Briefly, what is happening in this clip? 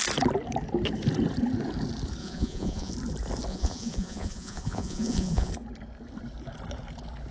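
Water heard through an underwater action camera: muffled sloshing and low rumbling.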